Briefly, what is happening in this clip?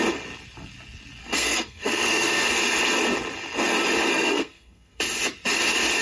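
Hiss and static from a homebrew regenerative shortwave receiver as its tuning dial is turned through the band near 9 MHz. The noise cuts out to near silence several times.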